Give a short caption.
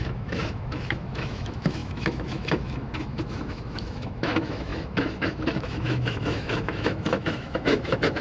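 A stiff plastic-bristled hand brush scrubbing and sweeping across a TV's sheet-metal back panel in quick, irregular strokes.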